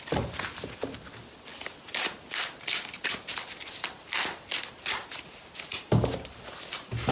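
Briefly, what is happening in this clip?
A tarot deck being shuffled and handled in the hands over a cloth-covered table: a run of sharp card snaps and flicks.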